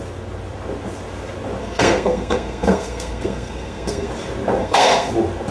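Two sharp knocks or bangs about three seconds apart, the second louder, with a few lighter clicks and clatter around them over a low steady hum.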